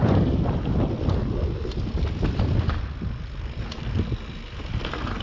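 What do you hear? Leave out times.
Wind buffeting an action camera's microphone over the rumble and rattle of an electric mountain bike riding a rough stony track.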